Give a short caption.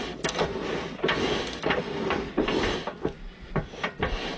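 Ratchet wrench clicking in quick runs as a nut is run a long way down the rear brake's long adjusting bolt.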